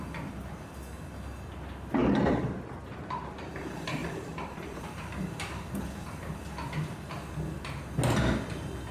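Roller printing press with its bed moving under the steel roller: faint mechanical ticking, with two short louder knocks, about two seconds in and again near the end.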